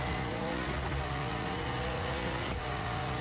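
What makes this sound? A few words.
race car engine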